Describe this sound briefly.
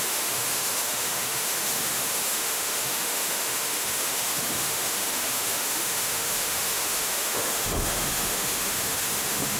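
Steady rainfall with thunder.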